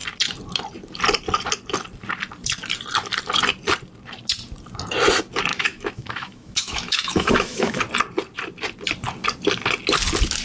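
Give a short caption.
Close-miked wet eating sounds: chewing, lip-smacking and slurping of spoonfuls of rice mixed into spicy stew broth, a quick run of small moist clicks.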